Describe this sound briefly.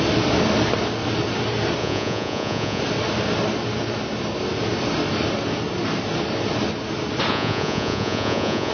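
Bullmer Premiumcut ultrasonic cutting machine running as it cuts pre-preg composite on its cutting table.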